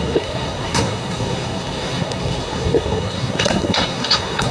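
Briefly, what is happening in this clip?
Festo Modular Production System stations running under compressed air: pneumatic cylinders and valves clack at irregular intervals.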